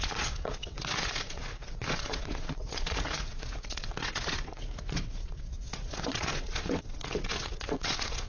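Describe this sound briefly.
Blocks of gym chalk crushed and crumbled by hand, with dense, irregular crunching and crackling, along with the crinkle of the paper wrappers on the blocks.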